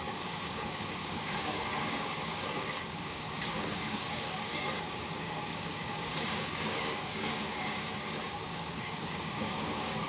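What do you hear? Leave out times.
Large vertical band saw running and cutting through timber: a steady, loud hiss and whine of the blade and motor that does not let up.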